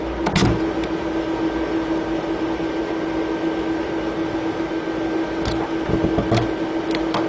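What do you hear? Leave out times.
A steady low electrical-sounding hum, with a few sharp clicks.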